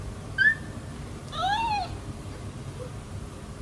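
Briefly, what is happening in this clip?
Newborn kitten mewing: four short, high, thin mews.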